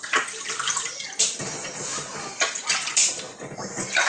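Washing up by hand in a stainless steel kitchen sink: water sloshing and splashing, with sharp clinks of things knocking against the sink, the loudest about one and a half seconds in and just after three seconds.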